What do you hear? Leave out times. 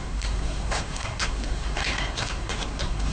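A deck of tarot cards being shuffled by hand: quiet, irregular card clicks and flicks.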